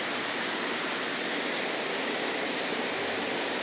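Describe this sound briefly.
Heavy rain pouring down, heard from inside the building as a steady, unbroken hiss.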